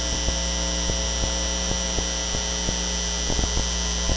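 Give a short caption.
Steady electrical mains hum in the audio feed, made of several tones held at once, with frequent short faint crackles scattered through it.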